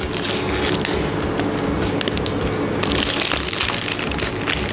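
Paper cooking sleeve being torn open and crinkled in gloved hands as the marinated prawns are pulled out: a dense, continuous run of crackling and crunching.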